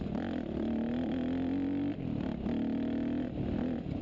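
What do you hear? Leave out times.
Off-road motorcycle engine heard from on the bike, revving up and falling back over and over as it is ridden along a dirt trail.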